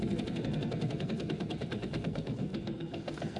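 Game-show prize wheel spinning, its pointer flapper clicking rapidly and evenly against the pegs on the wheel's rim.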